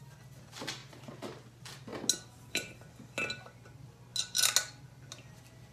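A series of sharp metal clinks and clatters from hand tools being handled, the loudest cluster a little past the middle, over a steady low hum.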